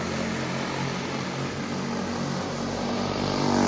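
Several quarter midget race cars, single-cylinder Briggs & Stratton Animal four-stroke engines, running flat out on a small oval. Their engine notes overlap and shift in pitch as the cars go round, growing louder near the end as cars come past close by.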